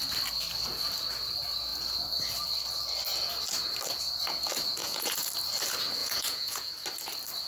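Clear slime being squeezed and kneaded by hand, giving off short wet clicks and pops that come more often from about halfway through.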